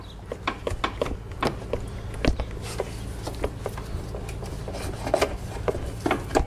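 Scattered clicks, knocks and rubbing as a screwdriver pries up the plastic retaining clip on an AC condenser and the condenser is worked loose from its mounts, over a steady low hum.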